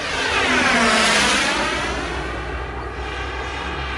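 Radio-controlled model airplane's engine flying past, swelling to its loudest about a second in and dropping in pitch as it goes by, then running on more quietly.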